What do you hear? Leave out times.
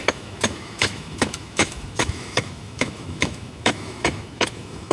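Wood being chopped with a hand blade.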